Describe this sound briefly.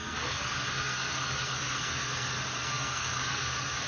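Cordless drill motor running steadily as it spins a length of wire to twist it. It starts at a slower speed.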